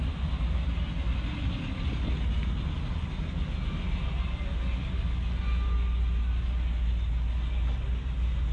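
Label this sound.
car engine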